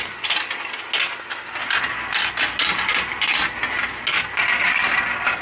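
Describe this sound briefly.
Glass marbles rolling and clattering through plastic marble-run track pieces.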